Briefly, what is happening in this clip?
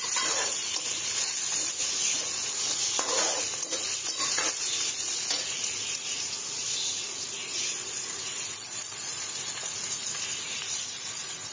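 Sliced onions sizzling in hot oil in a metal wok, stirred and scraped now and then with a slotted spatula, being fried to light brown.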